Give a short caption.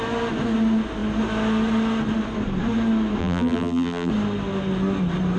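Race car engine heard from inside the cockpit, under hard driving on a winding climb.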